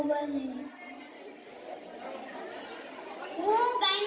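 Speech and chatter: a held voice in the first second, then children murmuring in a large room, and another voice starting with a rising pitch near the end.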